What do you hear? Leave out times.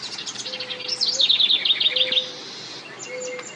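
Birds chirping outdoors.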